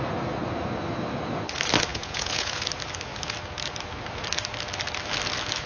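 A steady low machine rumble, then from about two seconds in, protective sheeting crinkling and crackling as it is pulled off a jet cabin.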